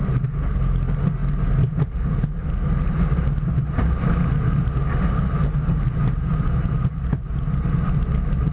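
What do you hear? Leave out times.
Railroad motor speeder running steadily along the track: a constant low engine drone with its wheels rolling on the rails and a faint steady whine above.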